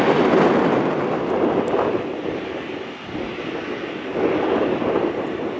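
Airbus A320's CFM56 jet engines running as the airliner rolls on the ground, a steady rushing jet noise that swells just after the start and again about four and a half seconds in.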